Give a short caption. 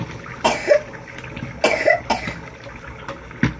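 Peeled potatoes dropped one at a time into a pot of water.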